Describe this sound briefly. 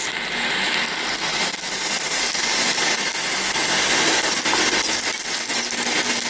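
Oil sizzling and crackling in a kadai as onions, green chillies and curry leaves fry, with a spoon stirring through them.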